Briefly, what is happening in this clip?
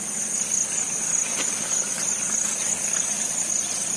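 Outdoor ambience: a steady high-pitched insect chirring.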